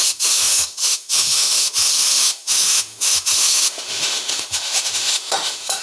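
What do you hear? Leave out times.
Paper shop towel rubbing and scrubbing over a small plastic wiring plug in quick, repeated strokes, with hiss from an aerosol can of brake cleaner, as the plug is cleaned.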